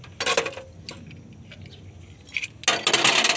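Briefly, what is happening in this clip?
Irregular metallic clinks and clanks as an adjustable wrench and a chain are handled and set down on a tractor's steel footplate and bodywork.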